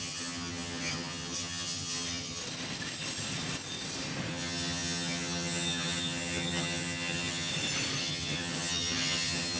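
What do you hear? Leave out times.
Intermodal stack train's cars rolling past at speed.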